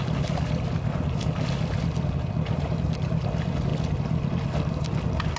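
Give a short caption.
Motor of a boat running steadily, a constant low hum that does not change.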